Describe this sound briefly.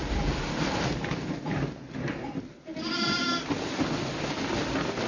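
Lambs bleating, three separate calls.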